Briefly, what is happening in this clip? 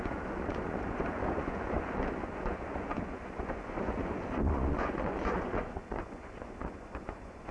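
Rumbling, crackling noise of an old film soundtrack, with many scattered clicks and thumps.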